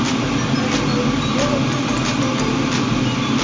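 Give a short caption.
Steady, even hum of a kitchen range hood exhaust fan running over the stove.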